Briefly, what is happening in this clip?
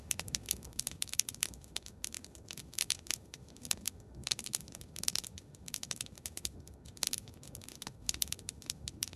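Wood campfire of dry deadfall branches crackling, with frequent irregular sharp pops and snaps.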